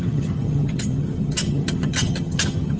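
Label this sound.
rifle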